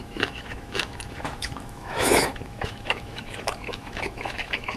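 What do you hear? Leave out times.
Close-miked ASMR eating of malatang.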